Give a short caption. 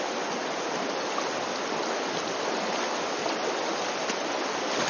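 Steady rushing of the North Fork of the Virgin River flowing over rocks through the Narrows slot canyon, with a few faint ticks here and there.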